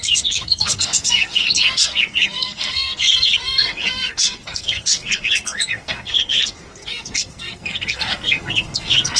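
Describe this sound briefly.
A flock of small aviary finches, zebra finches and canaries among them, chirping at once: a dense, unbroken chatter of short, high-pitched calls.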